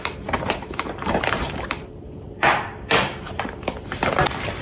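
Rustling and light clicks and knocks of food containers and wrappers being packed into a fabric lunch bag, with a few sharper rustles in the second half.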